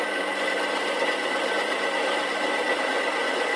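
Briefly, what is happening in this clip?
Drill press cutting steel with a 13 mm twist drill, driven by a 380 V three-phase induction motor wired in star and run on 220 V. It is a steady whine and grind as the bit is pressed hard into the metal.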